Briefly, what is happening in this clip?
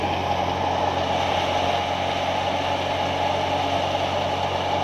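Massey Ferguson tractor's diesel engine running steadily, driving a wheat thresher whose drum and fan keep up a constant hum.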